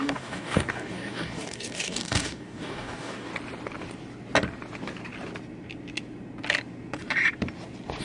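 Things being set down on a desk close by: a series of short knocks and clicks on the desktop mixed with the crinkle of a plastic bag, over a faint steady low hum.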